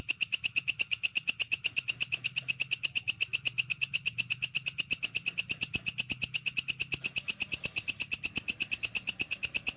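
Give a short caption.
Walang kecek (belalang kerik) grasshopper calling.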